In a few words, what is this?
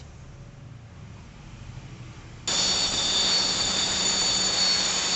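circular saw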